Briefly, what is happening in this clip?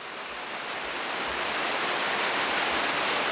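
Rain on a greenhouse roof.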